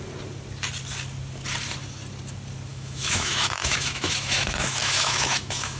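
Pages of a paper children's magazine being opened and turned by hand, a quiet paper rustle starting about three seconds in, with a few faint taps of the hands before it.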